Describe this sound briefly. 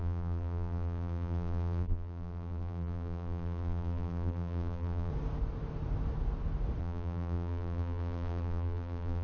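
Car engine at full throttle on a racing circuit, heard from inside the open-topped cockpit, its note slowly rising as it pulls through each gear.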